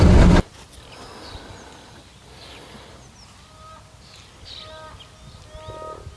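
Car cabin road noise cuts off abruptly under half a second in. Then a quiet outdoor ambience follows, with birds chirping and giving short repeated pitched calls that grow more frequent toward the end.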